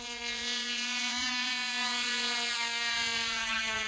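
Cox .049 two-stroke glow engine on a small RC biplane running flat out in flight: a loud, high-pitched steady buzz that wavers slightly in pitch.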